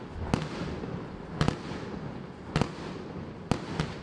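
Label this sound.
firework cake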